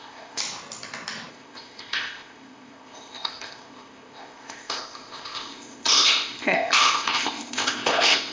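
A sealed cardboard blind box being ripped open by hand: a few small scattered tearing crackles, then a couple of seconds of loud crinkling and tearing of the packaging near the end.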